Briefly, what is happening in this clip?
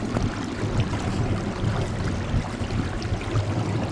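Spotted seal biting and chewing a lump of snow.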